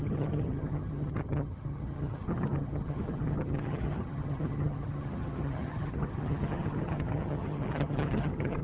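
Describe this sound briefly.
Wind buffeting the microphone of a helmet camera on a moving motorcycle: an uneven low rumble, with the bike's engine and road noise underneath.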